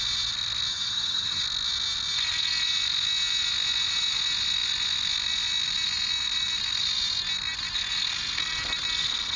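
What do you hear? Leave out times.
Steady high-pitched whine and buzz made of several fixed tones.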